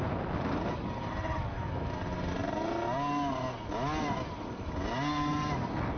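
Motocross bike's engine heard from on board, revving up and down again and again as the throttle is opened and closed, over a steady rush of noise.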